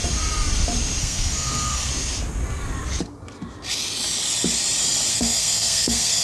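Aerosol can of motorcycle chain lubricant spraying onto the chain in a long steady hiss, broken briefly about three seconds in. Faint ticks a little under a second apart run under the second half.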